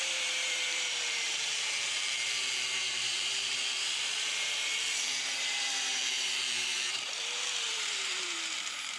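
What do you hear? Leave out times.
Corded angle grinder cutting PVC pipe.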